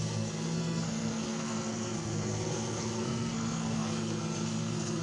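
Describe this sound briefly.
John Deere 8530 tractor's six-cylinder diesel working under load, driving a trailed Pöttinger Mex 6 forage harvester as it picks up, chops and blows grass into a trailer. A steady engine drone under a continuous rushing whirr from the harvester's cutting and blowing rotor.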